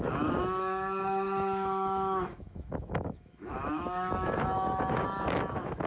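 A cow mooing twice: two long, steady moos, the first starting about half a second in and lasting nearly two seconds, the second starting about three and a half seconds in.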